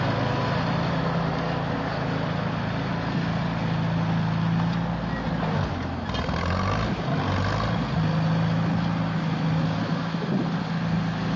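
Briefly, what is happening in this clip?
Farmall H tractor's four-cylinder gas engine running steadily.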